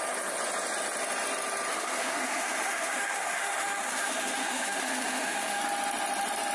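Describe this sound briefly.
1967 Belarus tractor's diesel engine running steadily under load while driving a rear rotavator through the soil, with a steady whine of level tones over the engine noise.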